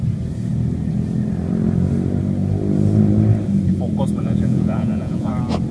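A low, steady engine-like hum that swells around the middle, with voices talking quietly near the end.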